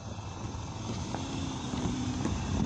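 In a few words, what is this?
car engine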